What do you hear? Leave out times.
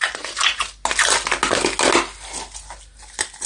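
Old slime being peeled out of thin plastic tubs and dropped into a bin lined with a black plastic bin bag: the bag and tubs crinkle and crackle and the slime stretches and tears, in irregular bursts with short pauses.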